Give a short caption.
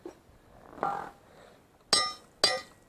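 Hammer striking a steel part of a tractor loader boom: a few light knocks.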